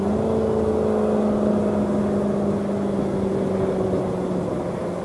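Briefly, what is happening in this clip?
A car's engine pulling away.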